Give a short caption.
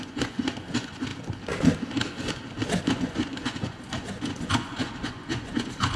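Crunching and chewing of mouthfuls of crushed green-coloured ice, a continuous run of sharp crackling crunches.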